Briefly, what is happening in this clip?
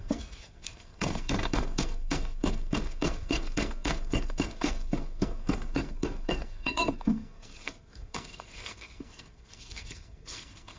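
A pestle pounding burnt mobile-phone circuit boards and chips in a metal bucket, crushing them to powder.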